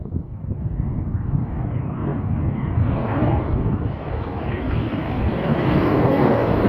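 Twin-engine jet airliner on final approach passing low overhead, its jet engine noise building to a peak as it goes over. A faint high engine whine falls in pitch as it passes.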